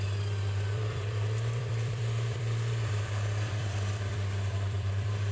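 Competition 4x4 truck's engine running hard under load as it climbs a steep dirt bank, a steady low drone that rises slightly in pitch about one and a half seconds in and then settles back.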